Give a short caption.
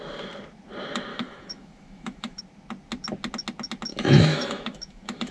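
Fingers pressing the small menu buttons on an ORSKEY dash cam: a run of quick, faint clicks, many with a short high beep, as the date and time are stepped through.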